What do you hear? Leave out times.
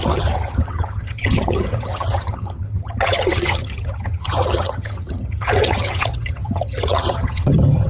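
Canoe paddle strokes.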